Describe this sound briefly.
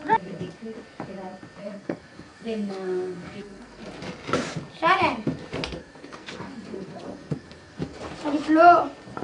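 Young children's voices in short spells of indistinct chatter.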